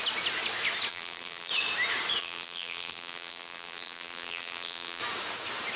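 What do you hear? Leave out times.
A steady high-pitched insect trill that pulses without a break.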